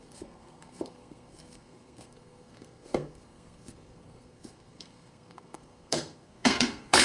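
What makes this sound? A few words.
baking pan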